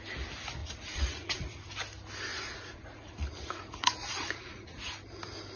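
Golden retriever puppy playing with a toy ball held in a hand: faint scattered taps, knocks and rubbing as it mouths and tugs at the toy on a wooden floor.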